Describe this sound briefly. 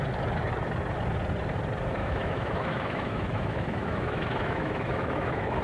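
Two diesel locomotives working hard as they haul a passenger train, heard from a distance as a steady engine throb. It grows gradually louder as the train approaches.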